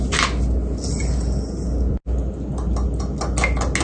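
A salt shaker tapped over raw eggs in a glass measuring cup, then, from about three seconds in, a wire whisk beating the eggs with quick, light clicks of the wires against the glass.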